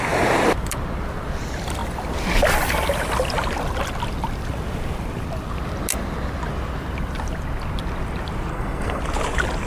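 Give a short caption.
Shallow surf water lapping and sloshing close by, under a low steady rumble.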